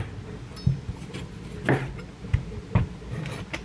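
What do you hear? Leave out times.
A chef's knife cutting raw sweet potatoes on a wooden cutting board, with a sharp knock on the board at each cut and some scraping.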